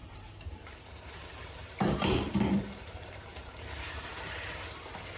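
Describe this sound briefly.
Several clattering knocks of kitchen utensils and crockery.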